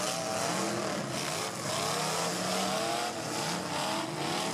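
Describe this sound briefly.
Several demolition derby cars' engines revving hard at once, their pitch rising and falling as the cars push against each other and spin their wheels in deep mud. Scattered crunches of car bodies hitting one another come through the engine noise.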